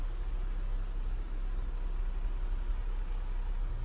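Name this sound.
car engine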